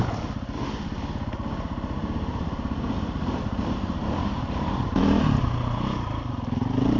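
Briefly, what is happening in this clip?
KTM EXC enduro motorcycle engine revving up and easing off as it rides a rocky, rutted trail, with clattering knocks from stones and the bike's chassis.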